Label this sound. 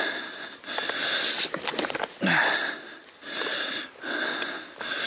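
breathing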